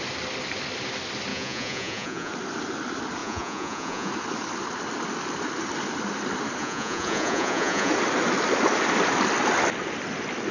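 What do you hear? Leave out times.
Shallow stream running over stones, a steady rushing and gurgling of water.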